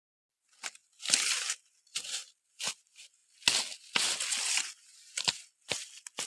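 Hands and a wooden stick scraping and loosening dry forest soil and leaf litter, digging out a root. The sound is an irregular run of short scraping, crunching strokes that starts about half a second in.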